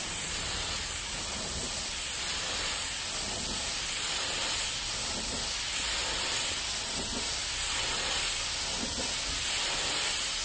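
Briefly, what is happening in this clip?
High-pressure water jet from a pressure washer lance spraying against a steel tanker trailer: a loud, steady hiss.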